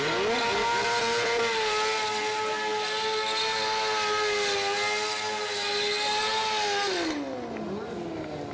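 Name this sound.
motorcycle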